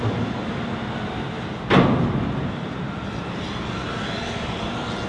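Heavy cargo-handling machinery running steadily at a container terminal, with one loud bang about one and a half seconds in.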